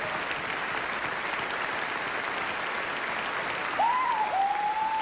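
Large theatre audience applauding steadily. About four seconds in, a long high held tone starts above the clapping.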